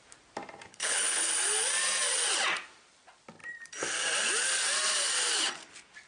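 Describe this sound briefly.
Electric drill boring pilot holes into pine boards.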